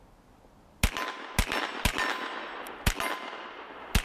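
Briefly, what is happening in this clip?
Ruger PC Carbine 9mm semi-automatic carbine firing, unsuppressed: a string of about six shots.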